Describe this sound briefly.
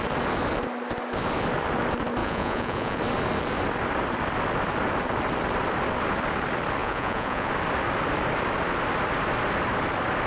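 Onboard sound of a radio-controlled Cessna 188 scale model in flight: its motor and propeller, with wind rushing past the fuselage-mounted camera.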